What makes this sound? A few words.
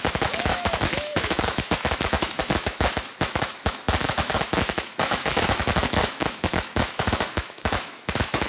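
firecracker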